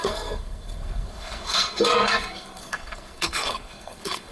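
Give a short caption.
A metal lid lifted off a kadhai and a steel ladle clinking and scraping against the pan as a potato, capsicum and pea curry is stirred. The clinks come irregularly.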